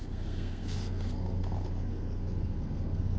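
Steady low rumble of a car's engine and road noise heard from inside the cabin while driving.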